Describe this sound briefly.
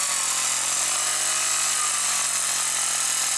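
A steady engine noise under a strong hiss, its pitch drifting slowly up and down.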